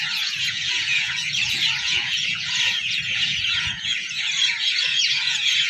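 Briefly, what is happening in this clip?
A dense chorus of many small birds chirping without a break, with a lower call repeated over and over beneath it and a low rumble underneath.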